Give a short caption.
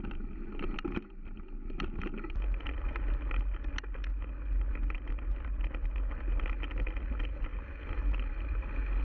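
Giant Stance 1 mountain bike ridden over a dirt and rocky forest trail: tyre noise on the dirt, frequent clicks and rattles from the bike as it goes over bumps and rocks, and a constant low rumble of wind on the bike-mounted camera's microphone.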